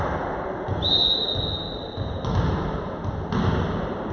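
A referee's whistle blown once, a steady high tone lasting just over a second, the signal for the serve. Then a volleyball bouncing twice on the wooden gym floor, about a second apart.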